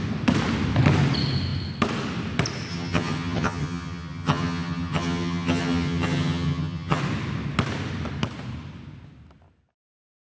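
Two basketballs dribbled together on a hardwood gym floor, bouncing every half to three-quarters of a second with the room's echo behind them, and two brief high squeaks in the first three seconds. The sound fades out about nine and a half seconds in and falls silent.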